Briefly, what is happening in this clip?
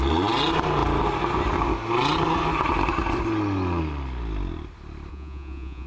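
A 2018 Audi RS3 Sportback's turbocharged 2.5 TFSI five-cylinder engine, heard at the exhaust, is revved again and again while stationary, rising and falling quickly with sharp cracks as the revs drop.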